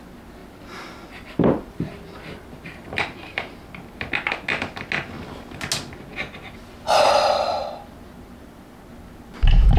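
Clicks and knocks of a metal swing-arm light mount and its hardware being fitted against a wall, the sharpest about one and a half seconds in and a quick run of them a little past the middle. A long breathy exhale follows about seven seconds in, and a heavy low rumble starts near the end.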